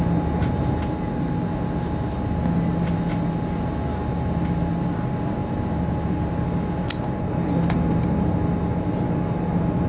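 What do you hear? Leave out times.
Steady cabin noise of an Airbus A340-300 taxiing, its four CFM56 engines at idle thrust heard through the fuselage as a low drone with a constant high tone over it.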